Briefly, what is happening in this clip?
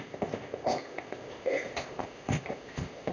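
Scattered light taps and clicks of small objects being handled on a tabletop.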